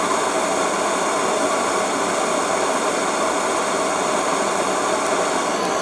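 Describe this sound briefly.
Steady even hiss with a faint hum underneath, and no distinct events.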